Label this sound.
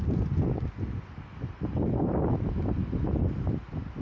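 wind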